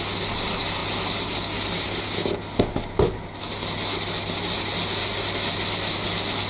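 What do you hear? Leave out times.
Stencil brush bristles swirled over card stock: a steady soft brushing hiss.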